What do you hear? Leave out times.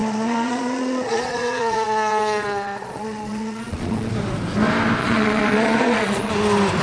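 Rally car engine revving hard up through the gears and lifting off for the bends, its pitch climbing and dropping again and again as it passes and heads away.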